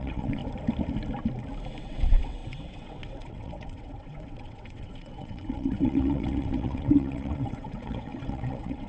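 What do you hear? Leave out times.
Scuba diver breathing through a regulator, heard underwater.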